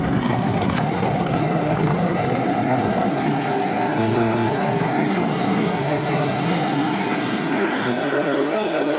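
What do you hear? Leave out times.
Supercharged engine of a super modified two-wheel-drive pulling truck running hard at high revs under the load of the pulling sled, its pitch wavering.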